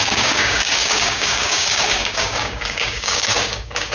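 Plastic packaging rustling and crinkling as a clear plastic garment bag is handled and tugged open, with irregular small crackles and clicks.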